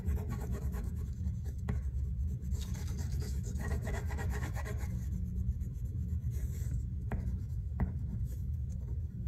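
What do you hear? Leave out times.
Wax crayon scribbling on paper, faint rapid back-and-forth strokes shading in a colored area.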